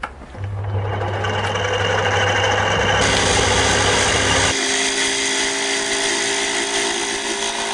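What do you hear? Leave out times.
Small metal lathe running a facing cut on a faceplate-mounted part, with a cordless drill whining as it powers the cross-slide feed.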